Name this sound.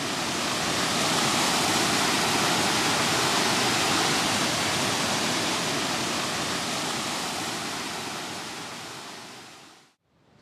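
stream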